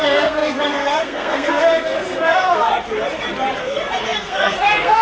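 Many voices calling out and chattering over one another, too mixed for clear words: photographers shouting for a posing subject's attention. Louder near the end.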